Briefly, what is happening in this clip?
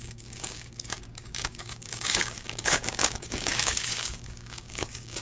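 Foil trading-card pack wrappers being torn open and crumpled by hand, crackling in irregular bursts.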